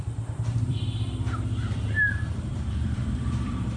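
A motorcycle engine running close by, a steady low rumble with an even pulse. There is a short high-pitched squeak about two seconds in.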